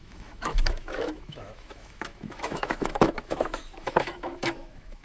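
Metal latches on a wooden ammunition crate being unclipped and the lid handled and opened: a string of sharp clicks, knocks and wooden clunks.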